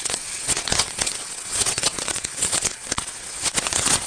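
Plastic quart bottles of transmission fluid being handled and uncapped: an irregular run of sharp crackles and clicks from the plastic bottles, caps and seals.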